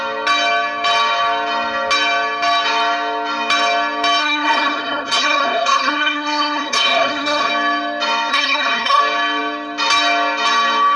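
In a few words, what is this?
church bell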